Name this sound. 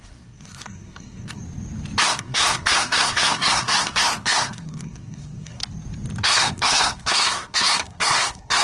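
airsoft gun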